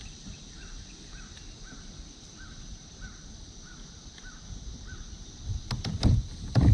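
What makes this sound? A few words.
bird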